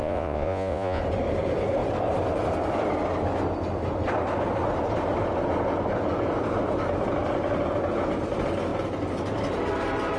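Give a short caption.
Freight train tank cars rolling slowly past on street-running track: a steady rumble of wheels on rail with clicks and clacks over the rail joints.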